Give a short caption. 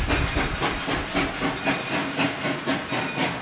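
Small 0-6-0 steam switcher locomotive (Ohio Power & Light No. 3) working under steam: a quick, even beat of exhaust chuffs over a steady hiss of steam.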